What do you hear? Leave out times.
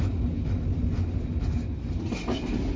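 Narrow-gauge train running, heard from an open carriage: a steady rumble of wheels on the track with frequent clicks and clacks, over a thin steady high whine.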